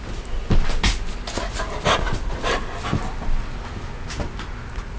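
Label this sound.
dog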